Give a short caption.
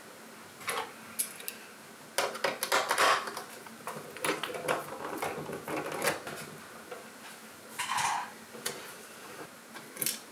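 Clicks, knocks and rattles of screws and plastic panels as a coffee machine's housing is taken apart.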